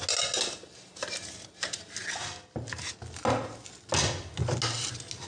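Metal casings of Bosch EDC16C39 engine control units being handled as one unit's cover is lifted off its circuit board: rattling and clinking, with several sharp knocks of metal on the bench, the loudest about four seconds in.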